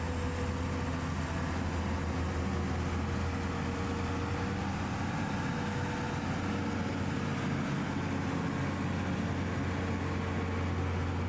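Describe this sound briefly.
Loaded heavy diesel trucks crawling uphill in low gear, their engines running steadily under load.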